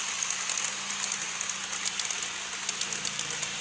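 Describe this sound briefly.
Model train, an ED76 electric locomotive hauling a rake of 14-series coaches, running along elevated viaduct track.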